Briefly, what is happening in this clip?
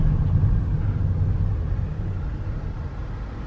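Car driving on a city road, heard from inside the cabin: a steady low rumble of engine and tyre noise.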